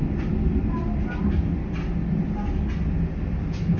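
Diesel railcar running along the track, heard from inside the car: a steady engine drone over wheel-on-rail rumble, with a few faint clicks.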